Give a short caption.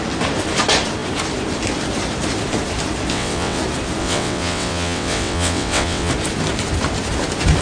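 Cloth rag rubbing over chrome motorcycle fork tubes.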